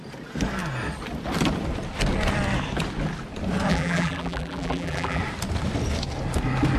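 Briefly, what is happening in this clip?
Heavy breathing and low, falling grunts from a man straining under a canoe carried overhead, with twigs snapping and branches scraping as he pushes through dense brush.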